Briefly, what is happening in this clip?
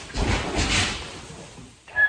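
Irregular knocks and thumps of movement on foam floor mats as the trainer and puppy shift about, with short high squeaks in runs of three or four.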